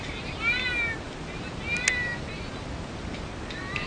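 Distant high-pitched calls from voices across a softball field: one rising-and-falling call about half a second in, then a sharp crack at about two seconds followed by a short call.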